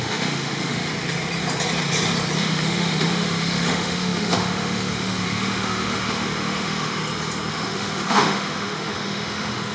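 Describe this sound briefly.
An engine running steadily with a low hum that slowly swells and fades.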